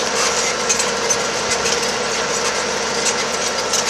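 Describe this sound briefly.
Tractor engine running steadily under load while pulling a seven-body mounted moldboard plow through the soil, with a steady drone and a constant crackle of small clicks and rattles.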